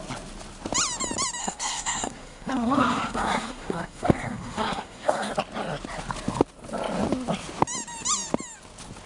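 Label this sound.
dog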